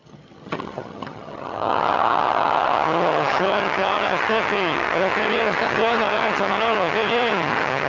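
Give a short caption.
Tennis rally on a grass court.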